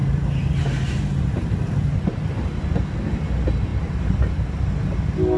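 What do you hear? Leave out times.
Freight train cars rolling past: a steady rumble of wheels on rail with scattered clicks from the wheels.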